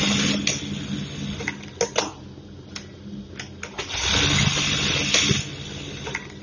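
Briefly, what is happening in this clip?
Brother 814-2 industrial buttonhole sewing machine sewing buttonholes one after another.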